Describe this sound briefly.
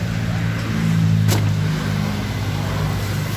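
Vehicle engines running in passing road traffic.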